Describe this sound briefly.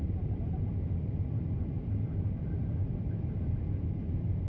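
Steady low rumble in an Airbus A320 flight deck as the airliner taxis, from its idling engines and cockpit airflow.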